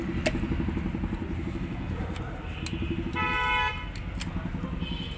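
A vehicle horn sounds one short honk about three seconds in, over a steady low engine rumble, with a single sharp click near the start.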